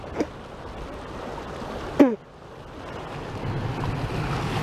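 Rushing floodwater: a steady noise that grows louder over the last couple of seconds, with two brief cries about half a second and two seconds in.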